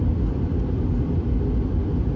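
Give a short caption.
Steady cabin noise inside an Airbus A321 airliner: a low, unchanging drone of jet engines and rushing air.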